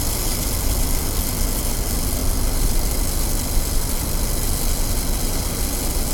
Via Nenni Pietro, Forte dei Marmi LU, Italia - Electric line noise in a wet day
Noise of the electric high-tension line over the school in a wet day, Caranna, Forte dei Marmi, Versilia, Italy
Recorded with a Tascam DR-05 V.2